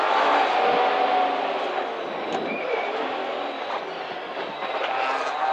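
Cabin sound of a Nissan 350Z rally car's V6 engine pulling at speed, with heavy road and tyre noise; the engine eases off in the middle and pulls harder again near the end.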